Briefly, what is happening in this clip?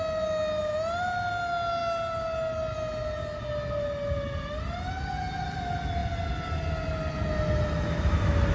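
Siren of a 2015 Pierce Arrow XT tower ladder fire truck responding to a call.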